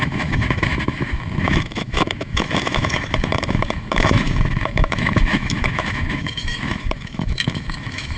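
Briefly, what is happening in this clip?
A climber moving over loose rock: irregular crunching steps and sharp clicks of a trekking pole and ice axe tip striking the rock, with the rub of rope and clothing.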